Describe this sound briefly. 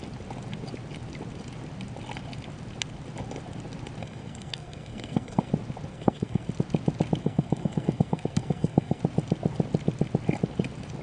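Underwater sound on a coral reef: a steady low wash with scattered sharp clicks and crackles.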